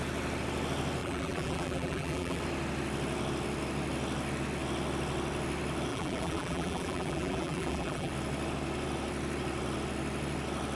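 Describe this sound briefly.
Case CS 150 tractor's diesel engine running steadily while driving across a field.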